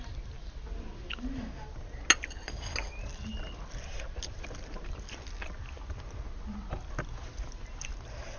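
Fingers mixing rice and fish curry on a steel plate: soft squishing with scattered light clicks against the plate, and one sharper click about two and a half seconds in.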